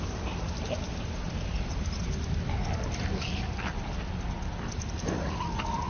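Outdoor ambience: a steady low rumble under clusters of rapid, very high-pitched chirps, with a thin steady tone joining in near the end.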